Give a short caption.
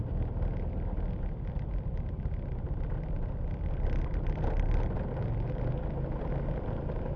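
Steady low rumble of a vehicle moving over brick paving and asphalt.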